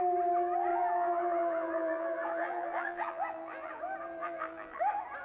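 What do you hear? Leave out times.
Canine howling.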